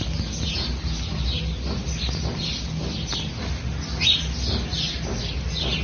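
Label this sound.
bird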